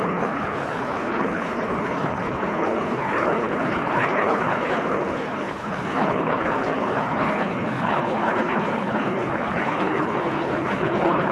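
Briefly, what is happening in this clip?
Emirates Airbus A380's four turbofan engines at takeoff climb thrust as it passes overhead.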